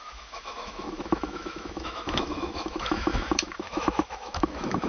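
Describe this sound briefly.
A man breathing hard and fast close to the microphone.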